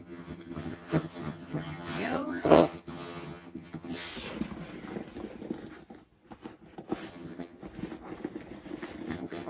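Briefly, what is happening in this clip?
Hands working a turned-out faux leather and waterproof canvas handbag, pushing out corners and smoothing the panels: irregular rustles of the stiff material with short clicks and scrapes.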